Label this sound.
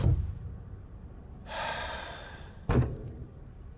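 sigh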